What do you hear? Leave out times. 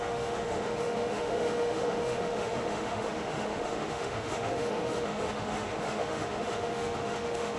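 Car driving, heard from inside the cabin.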